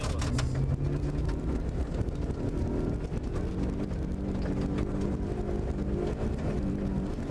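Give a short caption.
Rally car engine heard from inside the cabin at speed on a snow stage. Its pitch climbs and drops again and again as the driver accelerates and changes gear.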